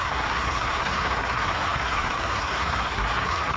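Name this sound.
tractor engine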